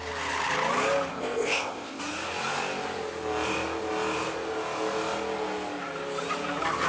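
A car doing donuts, its engine revving up and down while the rear tyres squeal and spin against the pavement.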